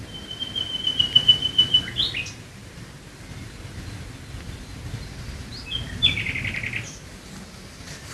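A small songbird singing twice: a rapid, high run of notes lasting about two seconds, then a shorter phrase about five and a half seconds in, over a low steady background rumble.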